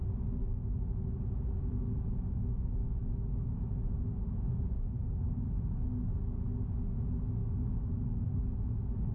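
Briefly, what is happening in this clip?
Car driving at a steady speed: a constant low rumble of road and engine noise with a steady hum.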